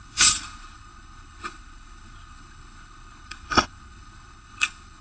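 Single shot from a Taipan PCP air rifle with a .25 calibre standard barrel at about 55 foot-pounds, heard from about 15 feet: one short, sharp report about half a second in that dies away quickly. A few faint clicks follow as the rifle is handled.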